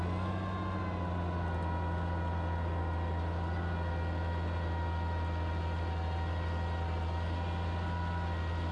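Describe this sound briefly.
Oliver 77 tractor engine running steadily under load while pulling a plow through the soil.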